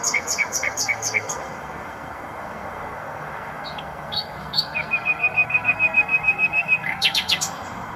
Bródno-Podgrodzie, Warszawa, Polska - Trasa Toruńska Nightingale
Recording nightingale singing in bushes close to noisy motorway. Recorder: Olympus LS-11
Warszawa, Poland